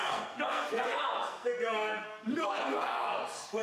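Loud voices that the speech recogniser could not make out into words.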